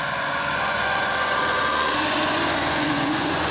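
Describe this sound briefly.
Combine harvester running loud and steady while its unloading auger pours grain into a trailer.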